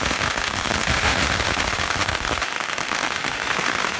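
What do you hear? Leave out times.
Strings of Chinese firecrackers going off in a nonstop barrage: a dense, unbroken stream of rapid sharp pops and crackles.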